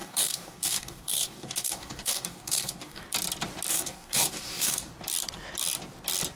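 Hand socket ratchet with a 13 mm socket clicking as it undoes a seat-base nut, about two short ratcheting strokes a second, stopping near the end.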